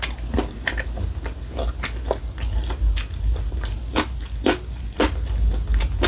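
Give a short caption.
Close-miked eating: a person chewing and biting food, with many sharp crunchy bites and mouth clicks, including bites into fried dumplings and tteokbokki noodles.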